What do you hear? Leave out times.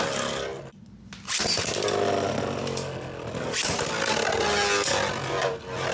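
Two Beyblade Burst tops, Victory Valkyrie and Dark Deathscyther, spinning in a plastic stadium with a steady whirring rattle.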